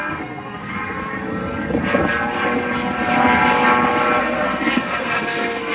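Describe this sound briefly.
Gyroplane's engine and pusher propeller droning as it flies aerobatic manoeuvres.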